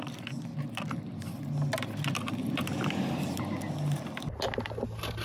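Electrical tape being unwound from its roll and wrapped around a rubber door wiring grommet, with irregular rustles and clicks of handling.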